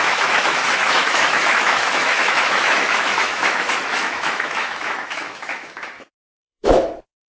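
Recorded applause, a dense crowd clapping that fades out about six and a half seconds in. A single short, loud thump follows near the end.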